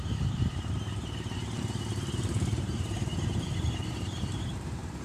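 Mitsubishi BD2G crawler bulldozer's diesel engine running steadily at a distance, a continuous low rumble.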